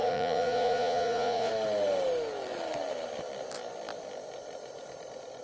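Small DC motor whining steadily at speed, then winding down: about two seconds in the whine falls in pitch and fades as the motor slows, leaving a faint hiss.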